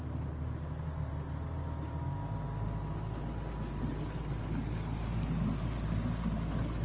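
Outboard motor running steadily as it drives a small aluminium fishing boat across a lake, with water rushing along the hull and wind on the microphone. The low rumble deepens about two and a half seconds in.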